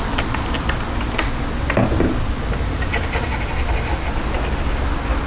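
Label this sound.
soldering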